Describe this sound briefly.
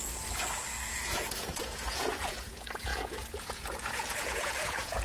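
Water splashing and trickling as a surface lure is jerked across calm water, with a few sharp clicks.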